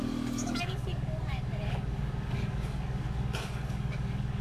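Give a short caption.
Car engine idling, heard from inside the cabin as a steady low hum.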